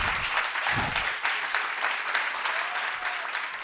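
Audience applauding, gradually dying down.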